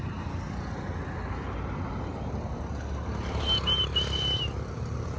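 Steady low rumble of road traffic and vehicle engines, with a run of short high-pitched beeps about three and a half seconds in: three quick ones, then a longer one.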